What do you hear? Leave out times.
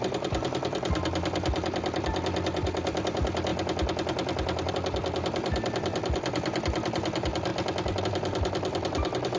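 Domestic sewing machine running fast and steadily while free-motion quilting with a hopping foot: a rapid, even clatter of needle and hopping foot over the motor's hum.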